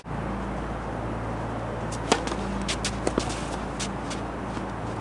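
Sharp knocks of a tennis ball being hit and bouncing on an outdoor hard court. The loudest comes a little over two seconds in, with several more in quick succession about a second later, over a steady low hum.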